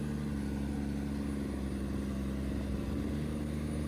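Claas Xerion tractor's diesel engine running steadily at low revs, with no rise in pitch, while it slowly drags a weighted tractor-pulling sledge; it sounds as if it is only on tick over.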